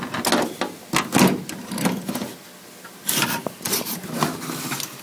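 A hard drive being handled and fitted into a tool-less drive tray: a series of short clicks, knocks and scrapes, the loudest about a second in and a busier cluster near the middle.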